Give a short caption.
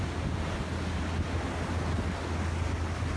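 Bow wave of a moving boat rushing and splashing along the hull, with wind on the microphone and a steady low hum underneath.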